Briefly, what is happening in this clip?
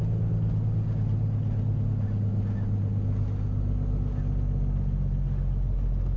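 Cat C15 diesel engine of a Peterbilt 389 semi truck running steadily under way.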